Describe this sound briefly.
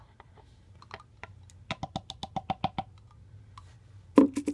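Small plastic clicks and taps from handling a tub of ready-mixed Manic Panic hair dye and a plastic bowl.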